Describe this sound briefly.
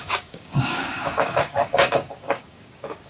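Handling noise.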